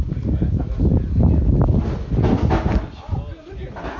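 Indistinct voices talking, over a low rumble.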